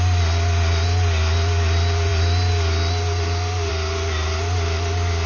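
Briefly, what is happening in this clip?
AC Delco cordless mini rotary polisher running steadily with its foam pad on car paint. The motor gives a constant whine with a slight waver in pitch. It is running on a half-flat battery that sounds about to give up.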